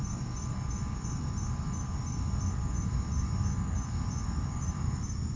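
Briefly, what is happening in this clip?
Crickets chirping in a steady, evenly pulsing high trill over a low, steady background rumble.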